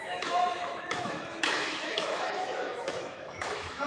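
Ball hockey play on a hardwood gym floor: several sharp knocks of sticks striking the ball and the floor, echoing in the large hall.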